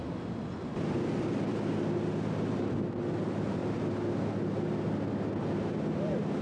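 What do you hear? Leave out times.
Wind buffeting the microphone over rushing water, with a steady low engine hum, as heard on the deck of a boat under way.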